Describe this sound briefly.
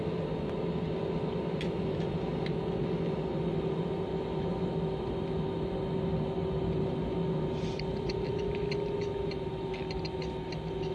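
Cabin sound of an Airbus A320 taxiing: the jet engines run at low power as a steady drone, with a hum that slowly sinks a little in pitch.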